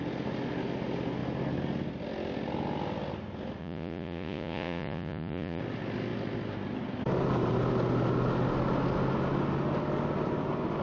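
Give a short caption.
CV90 tracked infantry fighting vehicles driving by.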